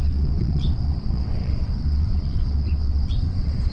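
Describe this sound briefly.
Outdoor park ambience.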